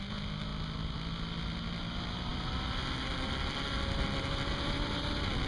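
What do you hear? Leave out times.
Honda CB500 parallel-twin engine under way.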